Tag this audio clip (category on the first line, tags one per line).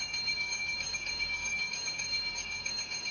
Soundscapes > Urban
platform
arriving
departure
railway
train
chime
Bell
station
trill
alarm